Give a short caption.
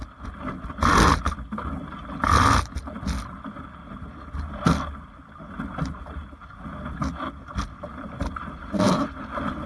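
Topper Sport 14 sailing dinghy moving fast under sail.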